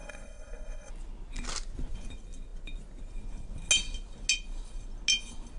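A glass jar clinks three times, less than a second apart, each strike ringing briefly, after a soft rustle of dry moss filler being handled.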